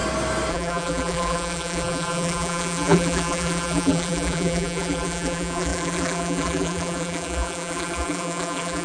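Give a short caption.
Baker Model 3650E band sawmill running, its band blade sawing lengthwise through a green log as the head travels along it. A steady mechanical noise with held tones, broken by a few sharp clicks.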